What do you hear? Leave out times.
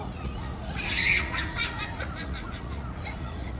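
Birds calling over outdoor ambience.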